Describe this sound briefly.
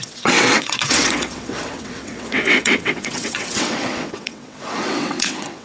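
Crisp fried breading of a breaded cutlet sandwich crackling, with shredded cabbage rustling, as gloved hands press and squeeze it, in short crunchy bursts.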